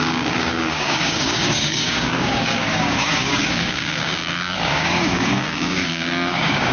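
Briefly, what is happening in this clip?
Several four-stroke motocross bikes racing on a dirt track, engines revving up and falling back over and over as they accelerate out of turns and over jumps.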